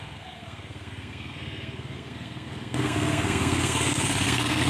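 An engine running with a low, fine, steady pulsing; it jumps abruptly much louder about three seconds in.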